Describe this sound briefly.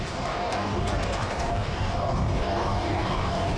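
Spinning balloon-gondola amusement ride running: a steady machine hum that drops out and comes back, over a low rumble, with people's voices in the background.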